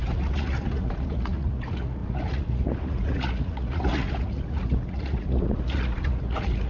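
Wind buffeting the microphone, with choppy waves slapping and splashing irregularly against a small boat's hull.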